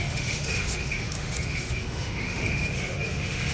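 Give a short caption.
Ducks feeding at bowls of feed and water, their bills making a quick, faint, repeated pattering over a steady low hum.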